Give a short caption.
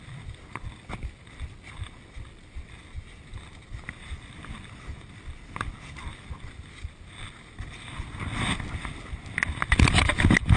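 Wind buffeting a body-worn GoPro's microphone and rustling against clothing while riding a chairlift.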